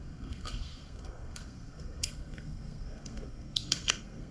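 Soft chewing of a chocolate bar, with light crinkles from its plastic wrapper being handled and a quick run of sharper crinkling ticks about four seconds in.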